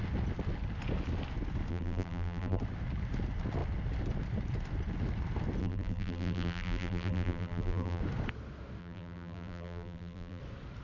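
Wind buffeting a bike-mounted camera, with steady road rumble and frequent rattling knocks from the bicycle and its loaded trailer rolling along the road. About eight and a half seconds in, the sound cuts to a quieter, smoother ride noise.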